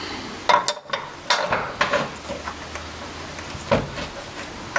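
About half a dozen separate sharp metallic clicks and knocks, irregularly spaced, from bolts and hand tools as the aftermarket rear step bumper's mounting brackets are bolted up. The loudest come in the first second and a half.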